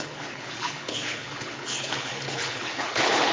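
Kickboxing sparring: light footwork and small knocks, then about three seconds in a loud blow lands with a sharp smack that echoes briefly in the hall.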